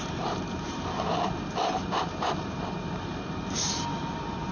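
A person sniffing and breathing faintly while smelling a glass of beer: a few soft short sniffs in the middle and a sharper breathy sniff about four seconds in.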